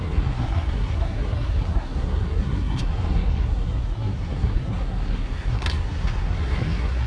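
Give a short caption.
Car driving slowly along a lane: a steady rumble of engine and tyres.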